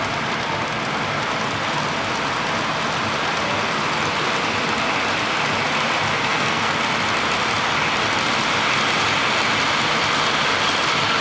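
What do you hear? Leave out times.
O gauge model freight cars rolling past on three-rail track.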